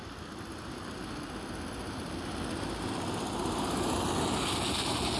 Sound effects > Vehicles
A car passing by in Hervanta, Tampere. Recorded with Samsung phone.
car, engine, vehicle